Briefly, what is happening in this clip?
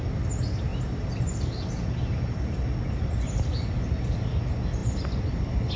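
Outdoor ambience of scattered short bird chirps over a steady low background rumble, with a faint steady high insect tone.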